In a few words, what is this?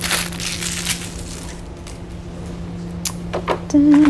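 plastic wrapper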